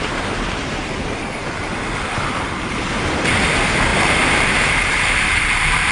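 Steady rush of wind and road noise from a motorcycle cruising at highway speed, picked up by a camera mounted on the bike. About three seconds in, the noise steps up and turns brighter and hissier.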